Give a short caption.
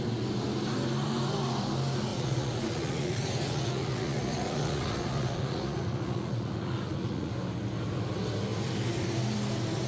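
A pack of sport modified dirt-track race cars at racing speed, their V8 engines blending into one loud, steady drone whose pitch wavers as the cars go round the oval.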